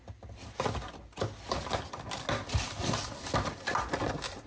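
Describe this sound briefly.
Long fingernails tapping, clicking and scratching on a cardboard advent calendar box, with the rustle of cardboard and a small paper card being handled as a door is opened and its contents taken out. Many quick, irregular taps run throughout.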